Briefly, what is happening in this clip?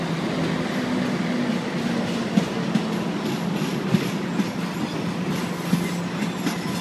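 MBTA Green Line light-rail train rolling past, its wheels clacking sharply over rail joints about half a dozen times.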